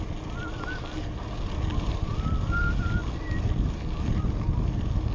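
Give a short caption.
Wind buffeting the microphone of a camera on a mountain bike riding a dirt road, a steady low rumble mixed with tyre noise on the gravel.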